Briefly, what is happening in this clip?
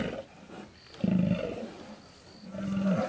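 Lions snarling and roaring in a fight: a string of short snarls.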